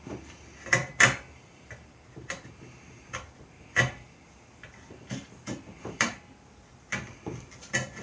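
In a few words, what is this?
metal hardware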